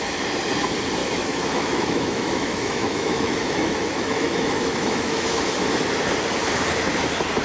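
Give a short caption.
JR East 583 series electric train running past on the rails.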